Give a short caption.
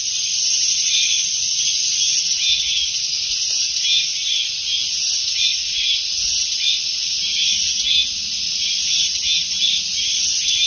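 Summer forest insect chorus.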